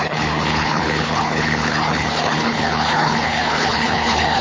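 Diesel engines of John Deere 5310 tractors running steadily under load, held at a constant speed as the tractors pull against each other in a tochan tug-of-war.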